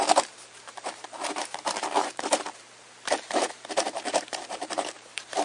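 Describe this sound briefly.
Crinkling plastic snack packet being shaken out, with dry puffed corn snacks rattling as they fall onto a heap, in several bursts of dense crackling.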